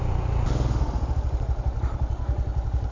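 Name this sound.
motorcycle engine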